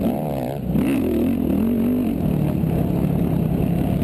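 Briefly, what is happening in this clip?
Motocross dirt bike engine heard from the rider's own bike at race pace, revs rising and falling as the throttle is opened and shut through gears and corners.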